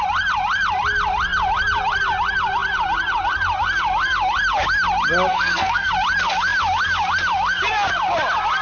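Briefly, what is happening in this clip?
Police car siren on a rapid yelp.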